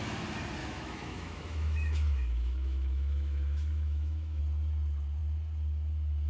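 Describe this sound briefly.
Hino dump truck's diesel engine running as it passes close by and pulls away.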